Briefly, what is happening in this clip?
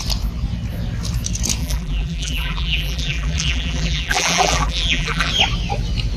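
Small birds chirping in the background, many short high calls and little trills.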